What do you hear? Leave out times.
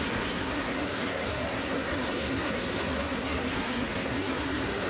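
Steady hum of running factory machinery.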